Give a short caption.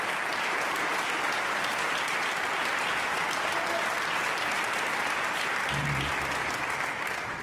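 A large theatre audience applauding steadily and at length, with scattered voices calling out from the crowd.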